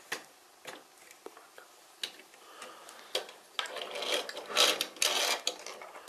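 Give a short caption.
Plastic building-brick parts of a Sluban truck transporter clicking and rattling as they are handled: the upper deck and small toy cars being moved and set in place.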